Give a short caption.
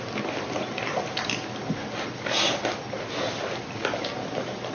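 Three-week-old American Water Spaniel puppies wrestling: scuffling against one another and mouthing and biting, with many small clicks and snaps.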